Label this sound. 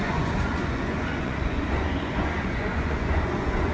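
subway train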